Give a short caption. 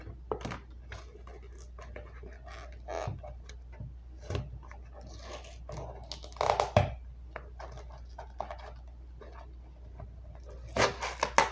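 Small cardboard box being picked at and torn open by hand: irregular scratching, tearing and crinkling of cardboard.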